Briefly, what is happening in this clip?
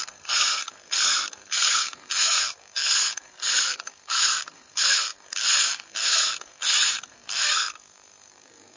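Fly line being stripped in by hand through the rod guides in a series of short pulls, about 25 in all.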